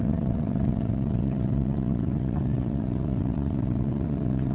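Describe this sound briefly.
A small boat engine running steadily at an even, unchanging speed, a continuous low hum.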